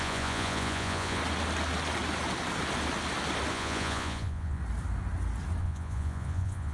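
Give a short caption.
Creek water rushing steadily over rocks and small cascades.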